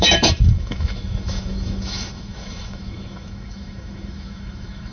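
Work-boot footsteps scuffing on a concrete sidewalk close by in the first second, then a quiet outdoor background with a faint steady hum.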